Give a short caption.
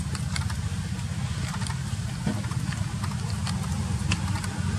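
A steady low rumble with faint scattered clicks; no cry from the baby monkey is heard.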